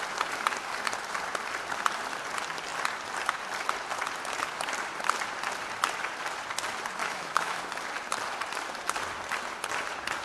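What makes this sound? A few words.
audience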